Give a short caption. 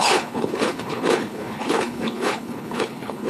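Close-miked chewing of tortilla chips.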